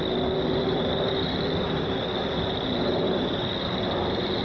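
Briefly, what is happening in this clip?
A chorus of pond frogs calling together, a dense, steady high-pitched chorus of repeated calls, with some lower calls mixed in and a steady low rumble underneath.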